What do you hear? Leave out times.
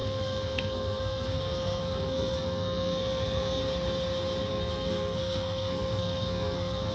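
Automatic car wash heard from inside the car: water spray and cloth wash strips sweeping over the windshield, over a steady machinery hum with one constant whining tone.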